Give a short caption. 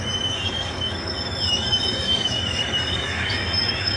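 Amtrak passenger train's stainless-steel cars rolling past, with a steady low rumble of wheels on rail.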